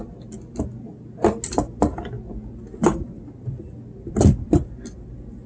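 Metal motor plate and plastic linkage parts of a Technics SL-3300 turntable clicking and knocking against the chassis as the plate is worked back into place. About a dozen irregular sharp clicks, with two heavier knocks about four and a half seconds in.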